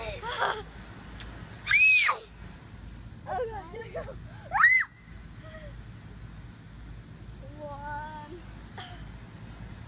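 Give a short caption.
Children shrieking and squealing in excitement.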